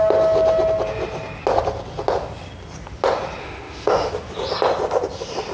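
Chalk writing on a chalkboard: about six sharp taps as the chalk strikes the board, with faint scratching strokes between them. A steady tone dies away about a second in.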